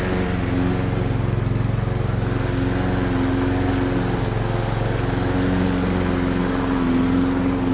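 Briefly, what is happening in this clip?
Old Hecht walk-behind lawn mower running steadily while cutting grass.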